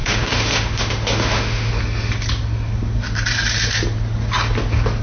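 Plastic snack bag crinkling as a hand reaches in for crunchy corn potage crisps. A little after halfway, a chip is bitten with a few crisp crunches.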